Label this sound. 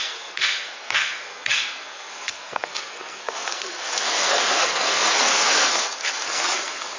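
wood chopping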